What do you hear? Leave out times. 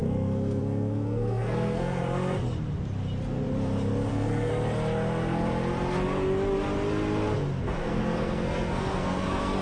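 Nissan 350Z's 3.5-litre V6 heard from inside the cabin while driving, its note climbing and dropping again and again as the car accelerates and changes gear through the manual gearbox.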